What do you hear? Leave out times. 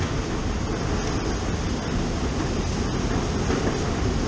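Steady low mechanical rumble with a faint rattle, heard while riding a long escalator down into a deep-level London Underground station.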